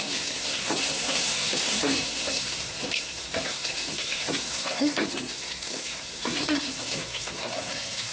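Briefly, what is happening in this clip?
Chicken pieces sizzling in hot oil in a nonstick pan, browning, with repeated short knocks and scrapes of a wooden spatula against the pan as the pieces are turned and lifted out.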